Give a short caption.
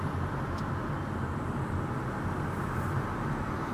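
Steady road and engine noise from a car on the move, heard inside the cabin.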